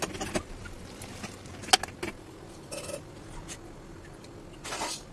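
Scattered clicks and clinks of a utensil against a steel bowl as noodles are stirred and mixed, with one sharper clink about two seconds in and a brief scraping rush near the end.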